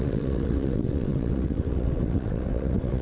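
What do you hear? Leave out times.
Steady wind rumble buffeting the microphone of a camera on a moving bicycle, with traffic noise underneath.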